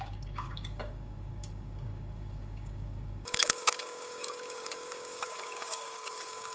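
Liver pieces frying in hot oil in a frying pan: a sudden, loud sizzle starts about three seconds in and carries on with crackling pops from the spitting oil.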